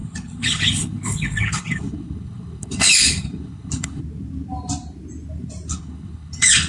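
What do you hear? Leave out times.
Parrot squawking and chirping in short, high-pitched calls.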